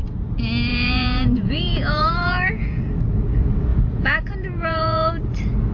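Steady low road and engine noise inside a moving car's cabin, with a woman's voice over it in three short spells.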